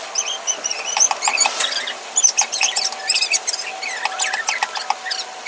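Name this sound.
drill parts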